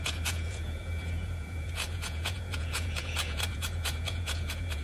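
A barbed felting needle jabbing repeatedly through a small tuft of wool into a felting pad: light, quick ticks about four or five a second, fainter for a moment about half a second in.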